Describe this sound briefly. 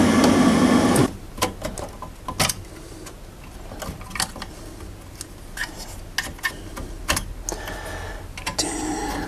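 Glow-worm combi boiler's fan running loudly with a rough, buzzing mechanical noise, the noise the uploader traces to a faulty fan.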